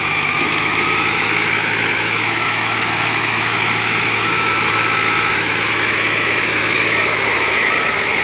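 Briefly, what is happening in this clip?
Diesel tractor engine running steadily under load while it pulls a heavily loaded sand trolley up a sandy cut.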